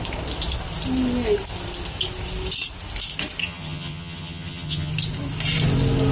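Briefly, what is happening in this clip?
Oil sizzling around breaded pieces deep-frying in a stainless steel pan, with scattered sharp clicks of metal tongs.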